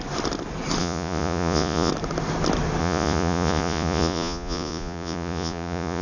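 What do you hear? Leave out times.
Car road noise heard from inside the cabin while driving: a steady rumble of engine and tyres, with frequent short rattles and clicks at irregular intervals.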